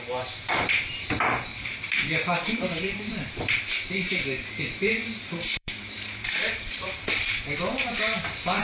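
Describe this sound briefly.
Pool balls clacking on a sinuca table.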